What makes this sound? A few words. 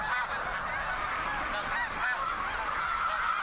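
goose flock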